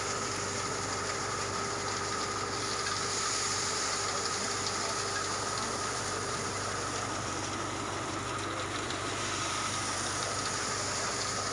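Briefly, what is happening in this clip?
Grain thresher running with a steady mechanical rattle and clatter and a steady whine.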